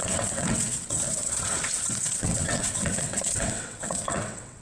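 Wooden spoon stirring and scraping a sticky mass of hot caramelized sugar and chopped almonds in a stainless steel pot: irregular scrapes and knocks against the pot, with a sharp knock near the end.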